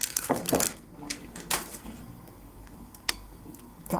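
Crinkly plastic ice cream wrapper rustling as the ice cream bar is pulled out, stopping about a second in. A few light, sharp ticks and taps follow.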